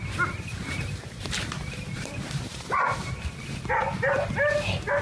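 Puppy giving short high yips: one about three seconds in, then a quick run of five more near the end.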